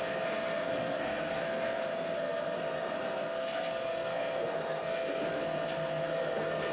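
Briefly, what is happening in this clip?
Tatra T6 tram running at about 55 km/h, heard from the driver's cab.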